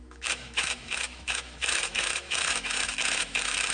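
Ryobi 18V cordless impact wrench hammering on an H8 Allen socket at a rear CV-shaft bolt: a few short bursts, then a longer run of hammering from about halfway through. The bolt does not break loose, because the wrench is set to forward and is driving it the tightening way.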